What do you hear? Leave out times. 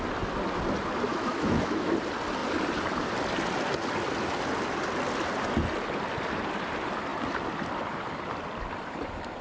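Rushing water of river rapids around a paddle board.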